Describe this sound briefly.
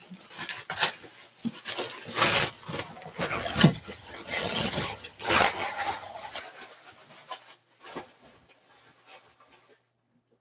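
Clear plastic shrink-wrap being torn and peeled off a cardboard box, crinkling and rustling in uneven bursts.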